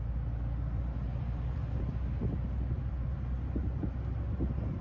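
A road vehicle driving along at speed: steady engine and road noise with wind buffeting the microphone.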